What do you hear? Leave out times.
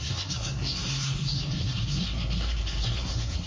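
Many small birds chirping continuously in a dense high chorus, over a steady low rumble.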